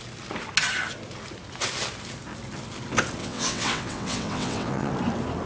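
A shih tzu scrabbling and scuffling at a door: a string of short scrapes and scuffs, a few seconds apart.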